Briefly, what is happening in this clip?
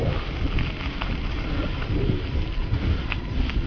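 Wind buffeting the microphone as it moves along a gravel track, a steady low rumble, with scattered small clicks and crunches of loose gravel and rattles.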